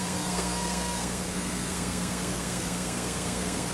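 Steady hiss with a low, steady hum underneath, and a faint high tone that stops about a second in: the background noise of an old analogue videotape transfer with no programme sound.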